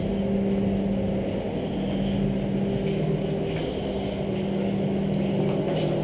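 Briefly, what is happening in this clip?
Steady low mechanical hum that swells and fades.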